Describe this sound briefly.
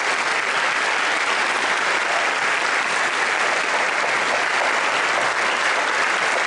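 Large audience applauding steadily and at length in a hall.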